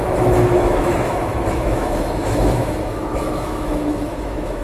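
Alstom Metropolis C751A metro train heard from inside the car while running: a steady low rumble of wheels and running gear that swells about half a second in and again near three seconds, with a faint brief hum about half a second in and again near four seconds.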